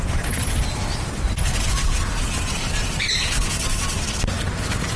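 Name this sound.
outdoor ambience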